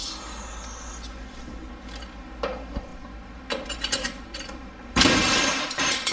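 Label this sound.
coil spring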